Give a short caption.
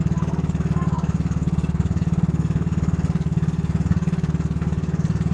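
Boat engine running steadily at constant speed, a low, even hum with a fast pulse.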